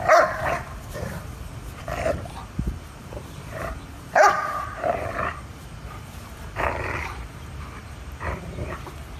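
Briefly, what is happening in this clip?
Two young dogs, a Saint Dane and a Canis Panther, play-fighting.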